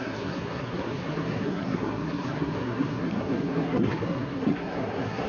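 Steady outdoor background rumble, with a few brief sharp sounds. The loudest comes a little over three and a half seconds in, and a smaller one about a second later.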